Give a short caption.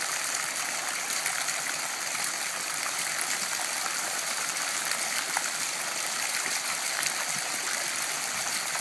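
Fountain water jets coming on and arcing into a shallow pool, splashing down in a steady, even hiss of falling water.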